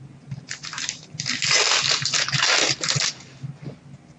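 Foil wrapper of a 2013-14 Upper Deck Series 2 hockey card pack being torn open and crinkled. There is a short rustle about half a second in, then a louder spell of crinkling that lasts about two seconds.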